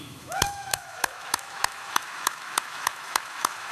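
One person clapping steadily, about three claps a second, sharp and close, starting about half a second in, over faint applause from the audience.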